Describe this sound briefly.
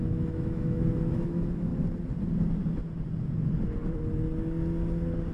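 Motorcycle engine cruising at steady revs while riding behind traffic, with wind rushing over the helmet-mounted microphone.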